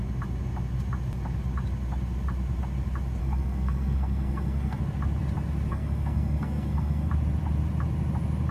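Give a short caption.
Car driving on a concrete test track: steady engine drone and road noise.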